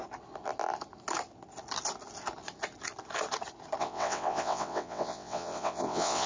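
Small cardboard box and plastic packaging of a diecast model car being handled and opened: scattered clicks, rustling and crinkling, with a longer rustle about six seconds in.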